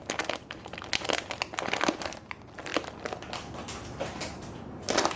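Plastic chocolate-chip packet crinkling and crackling in irregular bursts as hands struggle to get it open, loudest again near the end.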